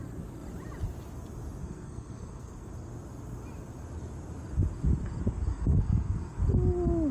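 Open chairlift chair riding its cable: a steady low rumble at first, then from about four and a half seconds in irregular knocks and rattling as the chair comes up to a lift tower, with a short falling squeal near the end. The chair is shaking on the line.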